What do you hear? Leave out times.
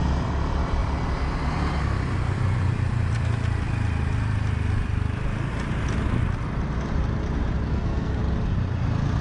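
Motorcycle riding along a road, its engine running under a steady, heavy wind rumble on the microphone.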